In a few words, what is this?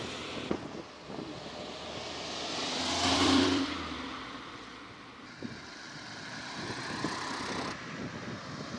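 passing vehicles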